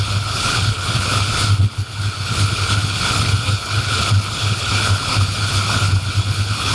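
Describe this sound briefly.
Car cruising at highway speed: a steady rush of tyre and road noise over a low drone.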